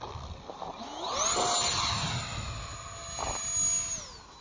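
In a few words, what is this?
ducted fan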